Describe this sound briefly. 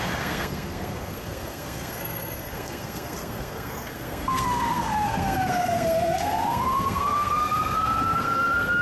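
Emergency vehicle sirens over street traffic.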